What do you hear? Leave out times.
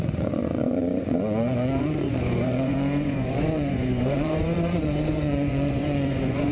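Honda motocross bike's engine, heard up close from the bike, revving hard with its pitch rising and falling over and over as the throttle is worked through the track's turns and jumps.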